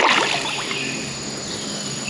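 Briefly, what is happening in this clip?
A hooked small bass splashing and thrashing at the water's surface as it fights a cane-pole line.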